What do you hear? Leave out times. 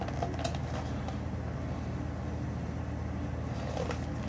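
Folding knife scraping and slitting the tape on a small cardboard box, with a light click and faint rustles, over a steady low hum.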